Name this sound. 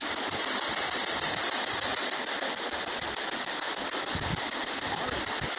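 radio static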